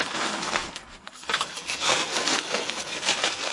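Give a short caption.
Sheets of newspaper being crumpled and wadded up by hand as kindling to light charcoal: a dense crackling rustle in two long stretches with a short pause between them.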